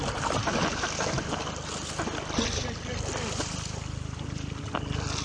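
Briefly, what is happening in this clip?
Wind buffeting the microphone over the rush and splash of sea water around a surfski under way.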